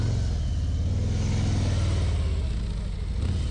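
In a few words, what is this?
motorcycle engine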